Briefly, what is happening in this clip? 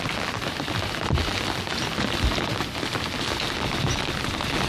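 Steady rain pattering on an umbrella held overhead, with many louder single drops striking it sharply at irregular moments.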